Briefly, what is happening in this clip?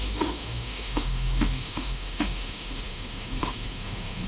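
Black plastic spatula stirring a thick shallot-and-tomato masala in a nonstick kadai, with several irregular soft scrapes and taps against the pan, over a steady sizzle of the masala frying.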